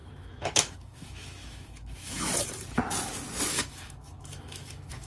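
Rolled diamond-painting canvas being handled and unrolled: a single click a little under half a second in, then two rustling, rubbing swishes around the middle as the soft, felt-backed canvas slides across the table.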